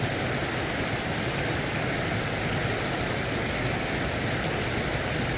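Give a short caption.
Steady rush of creek water pouring over a low weir.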